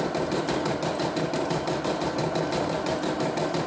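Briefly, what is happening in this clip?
CNY E960 computerised embroidery machine stitching out a design, its needle running at a rapid, steady stitching rhythm.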